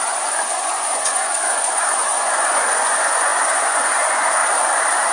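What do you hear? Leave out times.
Steady rain falling on foliage, a continuous even hiss, with an unbroken high-pitched drone above it.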